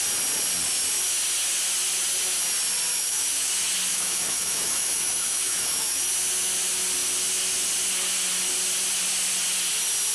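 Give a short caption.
Blade mCP X BL micro RC helicopter in flight, heard from a camera mounted on it: the brushless motor and rotors make a loud, steady high whine over a rushing noise. The whine's pitch dips briefly a few times as the throttle shifts.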